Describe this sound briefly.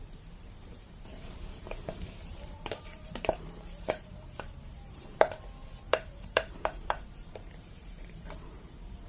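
Scattered light knocks and taps of kitchen handling: a glass mixing bowl being moved and tipped as risen bread dough is turned out onto a floured silicone baking mat.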